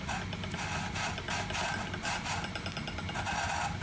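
Steel nut being spun by hand along the threads of a rusty railway bolt held in a vise, the threads grating in a quick series of short scratchy strokes, about three a second. The nut has been freed from rust by a soak in diluted hydrochloric (muriatic) acid.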